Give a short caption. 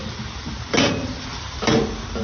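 Metal spatulas scraping and clacking on a steel flat-top griddle as potatoes, sausage and steak are folded into scrambled eggs.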